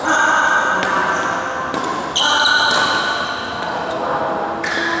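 Badminton rally: rackets striking the shuttlecock in sharp hits about once a second, with shoes squeaking on the court floor in between.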